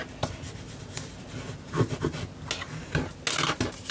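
Paper being pressed and smoothed by hand onto a cardstock page: soft rustles, scrapes and light taps, with a louder flurry of crisp rustling about three and a half seconds in.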